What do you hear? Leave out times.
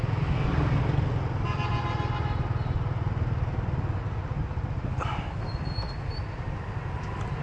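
Motor scooter riding along a city street in traffic.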